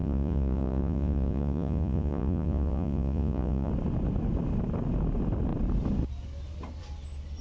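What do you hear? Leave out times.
Motor scooter on the move: a steady engine hum.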